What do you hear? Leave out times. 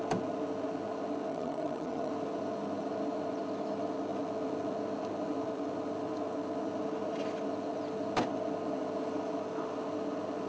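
A steady droning hum made of several held tones.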